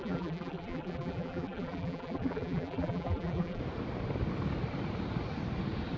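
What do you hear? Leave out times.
Steady, low rumbling drone of military rotorcraft in flight: a Sikorsky VH-3D Sea King helicopter coming in to land, with MV-22 Osprey tiltrotors overhead and on the pad.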